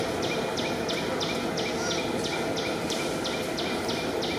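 An insect chirping in an even rhythm of about three short, high, raspy pulses a second, over a steady hiss of forest background.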